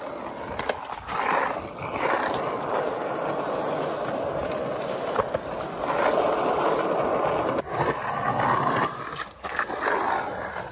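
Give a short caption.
Skateboard wheels rolling over rough asphalt: a continuous rolling noise that swells and eases several times, broken by a few sharp clacks.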